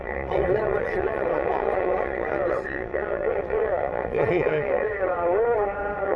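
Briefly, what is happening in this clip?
Several stations talking over one another on a President Lincoln II+ radio tuned to 27.085 MHz (CB channel 11), heard through its speaker as a thin, garbled jumble of voices: a whole lot of traffic on the channel.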